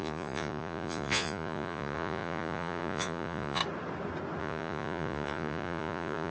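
A metal spoon clinking against a ceramic bowl and a glass bowl as chopped lychee is scooped from one into the other: a handful of scattered light clinks, the sharpest a pair about a second in and another pair near the end.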